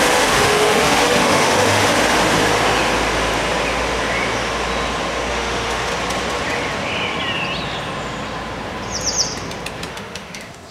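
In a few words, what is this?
songbird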